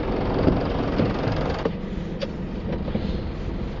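Scania lorry's diesel engine idling with a steady low hum. Heard first from beside the cab, then muffled, as from inside the cab, after an abrupt change about two seconds in. A single sharp click follows just after the change.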